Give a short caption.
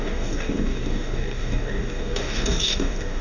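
A fork stirring soup in a glass saucepan, with a few faint clinks of metal on glass.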